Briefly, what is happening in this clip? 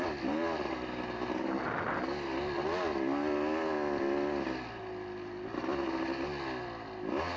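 Sport quad (ATV) engine under throttle.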